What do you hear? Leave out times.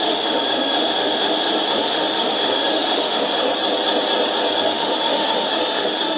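Radio-controlled heavy-haul truck rig running steadily as its lowboy trailer's rear ramps are raised by remote.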